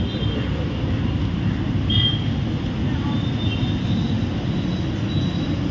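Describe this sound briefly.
Steady roadside traffic rumble with distant voices, and short high tones now and then.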